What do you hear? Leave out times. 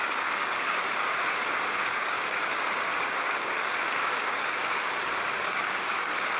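Large open-air concert audience applauding, a dense, even clapping that holds steady.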